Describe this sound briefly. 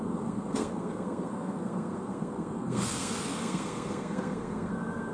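Ohmi Railway 800 series electric train starting away from a platform, with a steady running noise.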